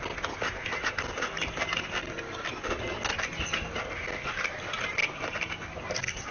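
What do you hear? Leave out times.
Close-miked eating sounds: fingers mixing and squeezing rice and chicken curry on a ceramic plate, with wet chewing and many small clicks and smacks.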